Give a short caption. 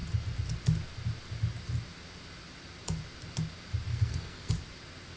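Typing on a computer keyboard.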